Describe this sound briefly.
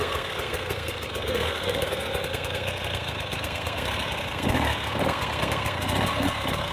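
Dirt bike engine running with repeated throttle blips and revs.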